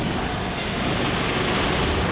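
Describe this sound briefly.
Sodi RT8 rental go-kart's single-cylinder four-stroke engine running at speed, recorded from on board as a loud, steady drone with heavy low-end noise.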